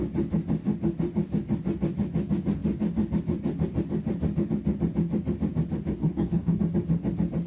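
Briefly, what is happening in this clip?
Narrow-gauge steam locomotive 99 1781-6, a DR class 99.77–79 tank engine, running along the line, its exhaust beating in a fast, even rhythm, heard close up from the front of the engine.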